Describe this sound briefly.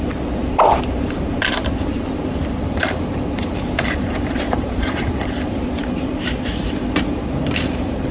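Gloved hands handling a phone's box and accessories: cardboard and plastic packaging rubbing, with scattered sharp clicks and taps.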